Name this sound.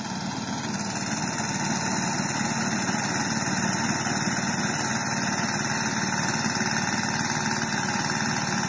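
reaper engine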